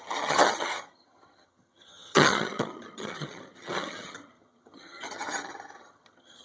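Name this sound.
baking pan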